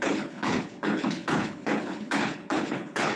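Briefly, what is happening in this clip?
Skipping rope on a tiled floor.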